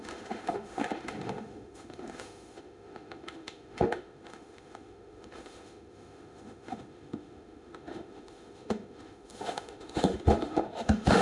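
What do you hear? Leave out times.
Cardboard box handled.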